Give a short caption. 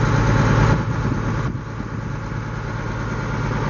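Case International 7140 tractor's six-cylinder turbo diesel engine running steadily at idle.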